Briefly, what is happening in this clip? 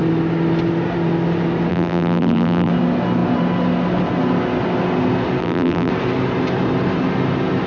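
Seat Leon Cupra 300's turbocharged four-cylinder engine heard from inside the cabin at high speed, with road and wind noise.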